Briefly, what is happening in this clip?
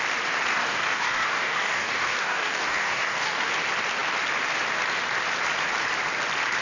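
A large concert-hall audience applauding steadily.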